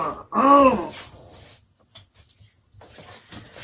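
A woman's short wordless vocal sounds, two arching voiced sighs or grunts, in the first second, then near quiet with faint movement noises toward the end.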